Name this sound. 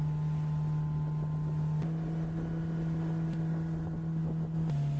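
boat engine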